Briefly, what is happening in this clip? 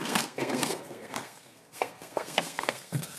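Packaging of a Sony WH-1000XM3 headphone box being opened by hand: plastic film and wrapping tearing and crinkling in several bursts with quiet pauses between.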